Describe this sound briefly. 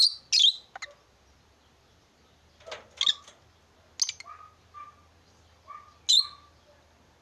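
Rosy-faced lovebirds calling.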